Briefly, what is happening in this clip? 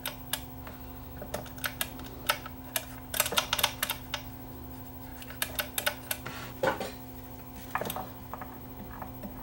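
Small metal levers and parts of a turntable's arm-lift mechanism being handled, giving scattered clusters of light clicks and clatters over a steady low hum.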